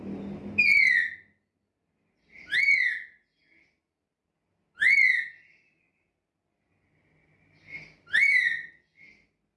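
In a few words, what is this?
parrot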